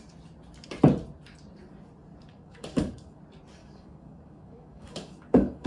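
Sharp knocks on a wooden floor from a small ball being thrown and bouncing for cats to chase. There are three loud knocks about two seconds apart, with lighter taps between them.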